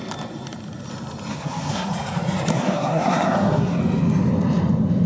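Low rumble of a motor vehicle, growing louder from about one and a half seconds in and then holding steady. A few faint clicks sound over it.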